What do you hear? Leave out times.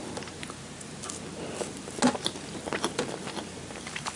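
Close-miked chewing and wet mouth sounds of eating strawberry shortcake with whipped cream and sponge, with scattered sharp clicks and taps as a fork cuts into the cake and touches its cake tray.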